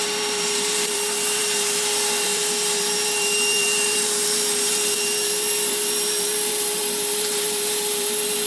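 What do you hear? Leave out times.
Table saw running with its blade cutting through a small wooden block, a steady loud whine.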